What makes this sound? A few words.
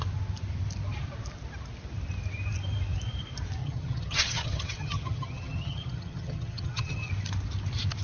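animal call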